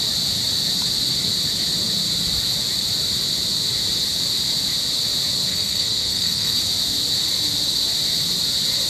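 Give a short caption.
Steady insect chorus at dusk: a continuous high-pitched shrill drone in several layered pitches, unchanging throughout.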